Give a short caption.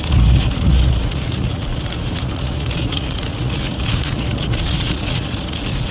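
Car driving on the road, heard from the cabin: a low tyre and road rumble that swells and fades.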